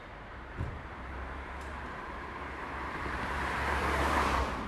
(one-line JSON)
{"title": "Eggenberg, Graz, Österreich - Street at Night", "date": "2015-12-16 18:09:00", "description": "street at night", "latitude": "47.07", "longitude": "15.41", "altitude": "367", "timezone": "Europe/Vienna"}